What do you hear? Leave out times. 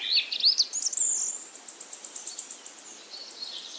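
A young goat kid bleating.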